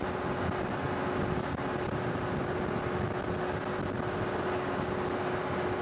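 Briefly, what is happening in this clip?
Thai longtail boat's engine running steadily under way, a constant unchanging drone.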